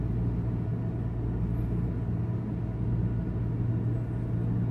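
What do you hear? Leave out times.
Steady low background hum.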